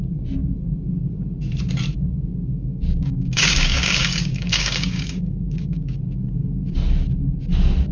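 Several short bursts of rustling and crinkling over a steady low hum, the loudest lasting about a second, a little after three seconds in: handling noise as pastries are picked off a baking-paper-lined tray.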